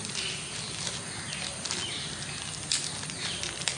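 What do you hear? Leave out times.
Rustling and crinkling of plastic packaging being handled, with scattered small clicks and taps.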